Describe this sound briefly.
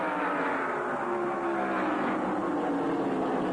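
A pack of NASCAR Winston Cup stock cars running flat out. The notes of their V8 engines overlap, and each one falls in pitch as its car goes by.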